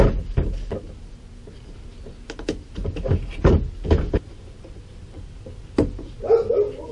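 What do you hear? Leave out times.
Irregular knocks and clicks of hand tools and hard plastic as a car's headlight assembly is unbolted and worked loose.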